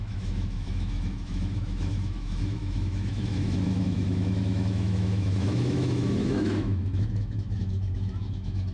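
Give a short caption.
The 1964 Chevelle's 355 small-block Chevy V8, breathing through Hedman headers, running with a deep steady exhaust rumble.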